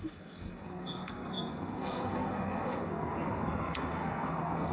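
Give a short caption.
Steady high-pitched trilling of insects in the shoreline woods, a continuous chorus.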